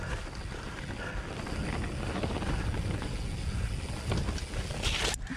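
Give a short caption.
Wind buffeting the microphone over the rumble of mountain-bike tyres on a dirt trail, with scattered knocks and rattles from the bike over bumps during a downhill ride.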